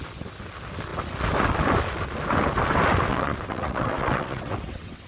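Gusty storm wind rushing through trees and bushes, with low buffeting rumble from wind on the microphone. The gusts swell loudest about one and a half to two and a half seconds in, then ease toward the end.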